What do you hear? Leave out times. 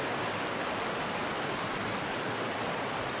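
Creek water cascading in whitewater over rock ledges: a steady rush of falling water.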